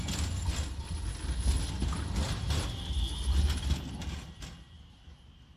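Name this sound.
tram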